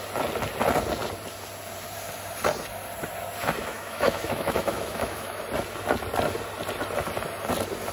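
Dyson Light Ball upright vacuum running through its hose wand. Irregular clicks and rattles sound as pieces of shredded card and paper are sucked up the tube.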